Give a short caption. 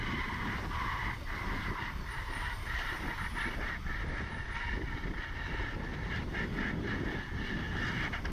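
A bicycle riding on its back wheel along an asphalt street: wind rushing over the camera microphone with tyre rumble, a steady whir and light rattles from the bike.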